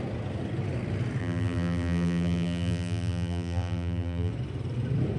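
Street traffic: a car's engine hum passing close by, swelling about one and a half seconds in and then easing off.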